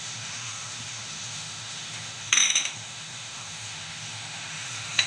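Pork cubes and onion frying quietly in a pan, with a short ringing clink of a cooking utensil against the pan about two and a half seconds in and a sharp tick near the end.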